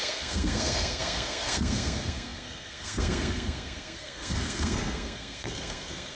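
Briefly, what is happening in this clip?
A gymnast bouncing on a trampoline.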